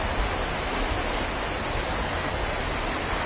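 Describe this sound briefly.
Steady rainfall, an even hiss with no breaks.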